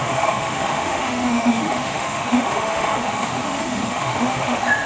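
Water pump running steadily, drawing water out of a flooded pit through its hose.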